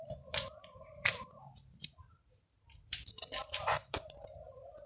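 Small paper seed packet of lettuce seeds being torn open by hand: short sharp rips and crinkles, a few in the first second and a half and a quicker cluster past the middle.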